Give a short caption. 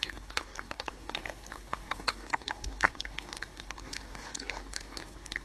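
Close-up ASMR mouth sounds: a rapid, irregular run of small wet clicks and smacks from the lips and tongue.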